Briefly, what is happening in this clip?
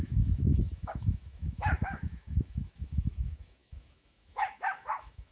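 A dog barking in short bursts, several times, over an irregular low rumble of wind on the microphone.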